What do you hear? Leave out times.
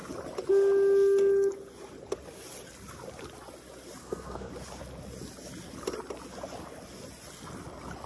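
Kayak paddle strokes dipping and splashing in seawater, with wind on the microphone.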